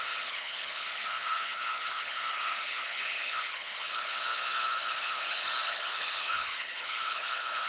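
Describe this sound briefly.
Electric chainsaw cutting into a block of ice.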